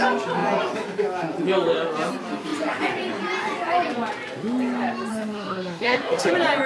neoscenes: old friends, barbeque, Boulder
CO, USA, 25 April 2008